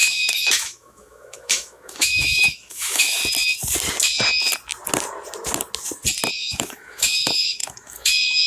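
Fire alarm horn sounding a temporal-3 evacuation pattern: three short blasts, a pause, then three again. Sharp knocks and clicks come in between.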